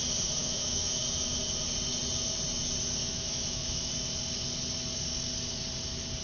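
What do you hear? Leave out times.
Insects buzzing steadily in the bush at several high pitches, over a low, uneven rumbling noise.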